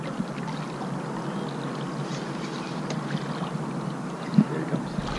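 River water lapping steadily against a boat hull, then near the end a splash as a hooked white sturgeon breaks the surface.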